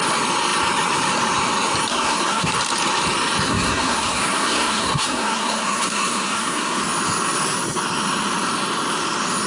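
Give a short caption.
Backpacking canister gas stove burning under a pot, a steady even rushing sound, with a few small clicks and clinks of metal cookware on top.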